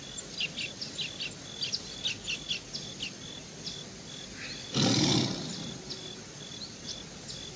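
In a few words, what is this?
tiger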